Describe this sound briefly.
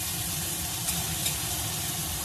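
Mushroom sauce sizzling steadily in a hot pan as it is poured in and stirred, with a few light clicks of a wire whisk and spoon against the pan.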